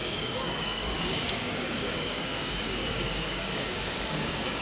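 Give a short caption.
Radio-controlled scale model Liebherr 754 crawler dozer driving and pushing soil.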